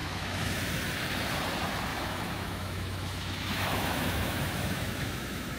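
Small waves washing onto a gravel beach in gentle swells, with light wind.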